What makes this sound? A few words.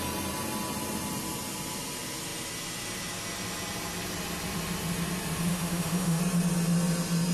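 noise drone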